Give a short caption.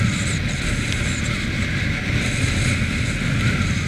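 Quad bike engine running steadily as it is ridden, with wind noise on the microphone; the sound swells a little now and then.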